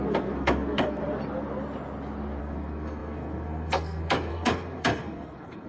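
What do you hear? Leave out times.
Hammer blows on a chisel driven into a door lock to force the door open.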